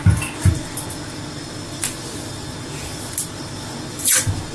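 Fingers peeling the clinging casing off a fresh sucuk sausage over a plastic cutting board: two soft knocks at the start, a couple of faint clicks, and a short scratchy tear about four seconds in.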